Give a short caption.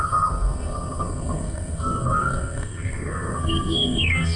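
A chorus of birds chirping and calling, many short overlapping phrases without a break, over a steady high hiss.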